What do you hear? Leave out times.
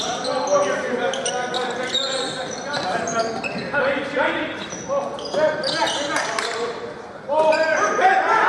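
A basketball bouncing on a hardwood gym floor during play, amid the chatter and shouts of players and spectators echoing in a large hall.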